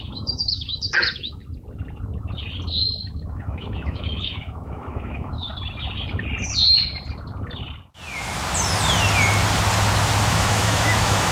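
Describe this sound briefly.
Birds chirping, with scattered short calls over a quiet background.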